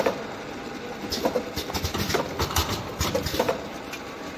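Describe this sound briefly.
Automatic jerry-can filling and capping line running.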